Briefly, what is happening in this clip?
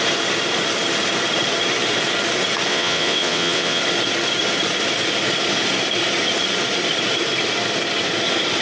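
Horizontal metal-cutting bandsaw with a Q501 IC bimetal blade running steadily through a clamped stack of fourteen pieces of thick angle iron, a steady high whine over a grinding hiss as the blade works its way down through the steel.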